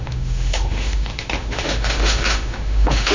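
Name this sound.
snack packet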